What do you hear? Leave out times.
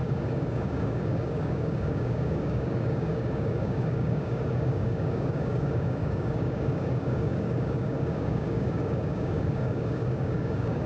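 Steady drone of a jet aircraft in flight, heard from aboard: engine and airflow noise with a constant low hum.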